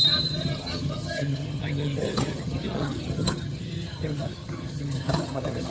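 Volleyball referee's whistle, one steady high blast about a second long, signalling the serve. It is followed by spectators' voices and two sharp ball hits.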